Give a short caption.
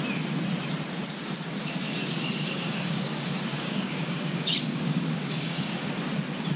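Small songbirds chirping and calling in short scattered notes.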